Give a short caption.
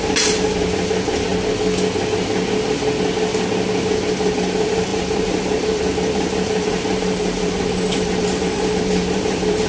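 Hand-eating sounds over a steady low machine hum.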